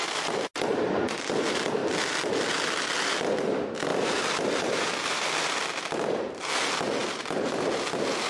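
Fireworks display: a dense run of sharp bangs and crackles, one after another, cutting out for an instant just under a second in.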